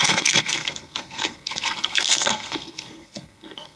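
Crisp crunching of papad (thin fried lentil wafer) being bitten and chewed close to the microphone, in two loud bursts, the second about two seconds in, then a few faint crackles.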